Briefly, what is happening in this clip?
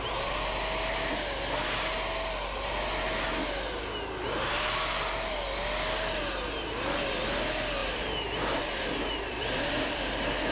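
Handheld electric paint sprayer (Penkiya-kun) running with a steady whine whose pitch dips and recovers again and again while paint is sprayed.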